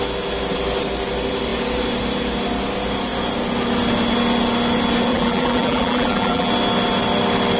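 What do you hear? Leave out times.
Containerised snowmaking machine running.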